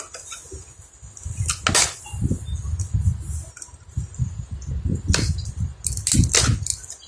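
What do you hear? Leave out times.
Metal hive tool prying the wooden top board off a honey bee package box: a run of sharp, irregular clicks, cracks and scrapes of metal on wood.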